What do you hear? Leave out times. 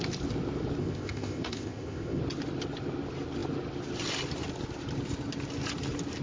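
Steady low hum of a car idling, heard inside the cabin, with scattered light clicks and rustles.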